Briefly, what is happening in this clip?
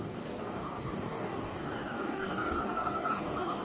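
Metrovalencia electric train running past close by on the rails, its traction motors whining in several tones that fall steadily in pitch as the train slows, over the rumble of wheels on track.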